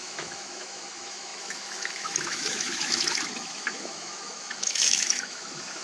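Water from a washbasin tap running and splashing into the plughole, with two louder spells of splashing: a longer one about one and a half to three seconds in and a short one about four and a half seconds in.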